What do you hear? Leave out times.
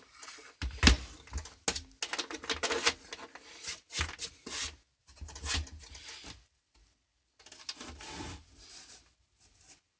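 Handling noise from a Kodak 4200 Carousel slide projector being turned and shifted on a table: irregular knocks, thumps and scrapes of its plastic housing, in bursts with short quiet gaps.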